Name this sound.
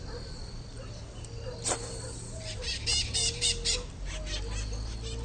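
animal chirping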